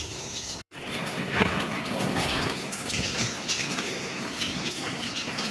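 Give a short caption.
Heavy rain falling on clay-tiled roofs: a dense, steady hiss of rain.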